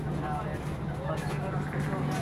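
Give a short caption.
Steady low drone of a ČD class 814.2 RegioNova diesel railcar's engine running at a station stop, heard from inside the car. Passenger voices and scattered light knocks sound over it.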